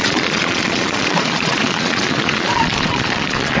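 Rain pattering steadily, with many scattered sharp ticks of single drops.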